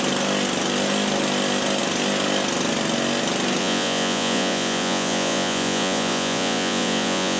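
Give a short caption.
ZDZ 80 two-stroke petrol engine of a scale RC P-40 model running loud and steady at a constant speed, exhausting through scale exhaust stacks.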